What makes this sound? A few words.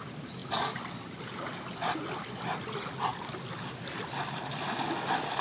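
dog swimming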